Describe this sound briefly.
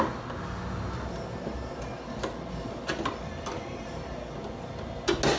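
A flat-tip screwdriver working at the plastic housing of a bug zapper: irregular small clicks, taps and scrapes.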